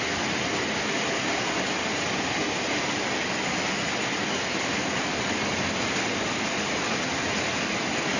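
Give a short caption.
Copper-aluminium radiator recycling line running: a steady, dense machine noise of crushing, separating and conveying equipment, with a faint low hum under it and no breaks.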